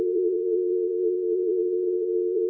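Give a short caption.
Telephone dial tone: two steady tones sounding together as one continuous hum.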